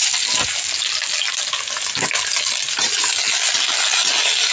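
Sliced onions sizzling in hot oil in a steel kadhai, stirred with a metal spatula that scrapes and clinks against the pan several times. The sizzle grows fuller about three seconds in.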